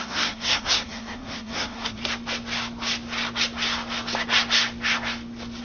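Thick rubber utility gloves being wiped with a paper towel, gloved hands rubbing together in quick strokes, about three to four a second. A steady low hum runs underneath.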